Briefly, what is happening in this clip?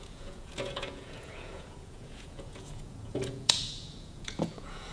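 Hand crimping tool clicking as a ring terminal is crimped onto a wire, with scattered small clicks and handling sounds.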